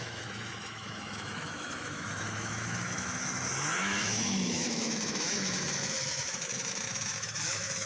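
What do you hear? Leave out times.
Vintage two-stroke snowmobile engines running and revving several times.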